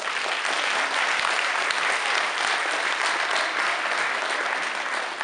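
Audience applauding steadily, a dense clapping that eases off slightly near the end.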